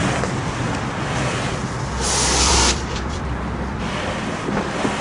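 A nylon inflatable air lounger being swung open to scoop air in: a steady rustle of fabric, with a louder hissing rush of air for under a second about halfway through, and one sharp click near the end.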